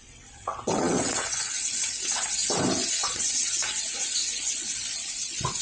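Sliced onions sizzling as they hit hot oil with whole spices. A sudden hiss starts about half a second in and carries on steadily, with a few knocks as more slices drop in.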